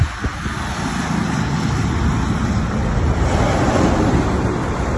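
Road traffic noise: a steady rumble of vehicles passing on a highway, dipping briefly just after the start.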